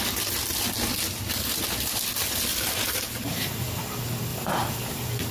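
Ramen broth boiling in a frying pan on a gas burner: a dense, rapid crackle and bubbling for about four seconds, then quieter, with a low steady hum.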